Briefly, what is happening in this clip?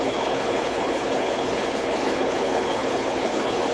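Commercial kitchen exhaust hood fan running with a steady hum and rush of air, holding a few steady tones.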